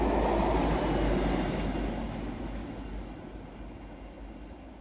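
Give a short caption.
A train hauled by a Class 47 diesel locomotive passes: first the locomotive's engine drone builds as it approaches.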